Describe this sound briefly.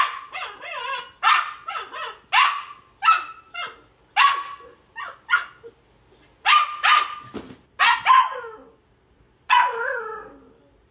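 Samoyed puppy barking over and over in short, high-pitched barks with a few brief pauses: a crated puppy's barking tantrum.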